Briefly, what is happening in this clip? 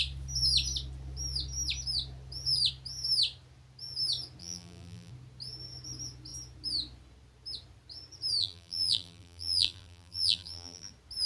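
Domestic chicks peeping.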